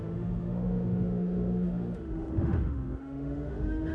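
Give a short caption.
BMW M3 Competition's twin-turbo inline-six revving hard, its pitch climbing, holding and dropping again and again as the car is driven hard through corners.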